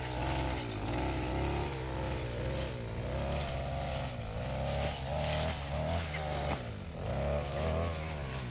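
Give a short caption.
Backpack brush cutter engine running throughout as grass is cut, its revs wavering up and down, with the rough snoring sound ('ngorok') whose cause the owner is asking about.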